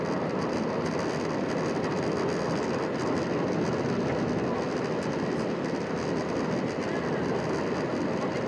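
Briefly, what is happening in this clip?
Steady cabin roar inside an Airbus A320-232 climbing through cloud, heard from a window seat over the wing: its IAE V2500 turbofans running at climb power together with the rush of air over the fuselage, with a faint steady hum under it.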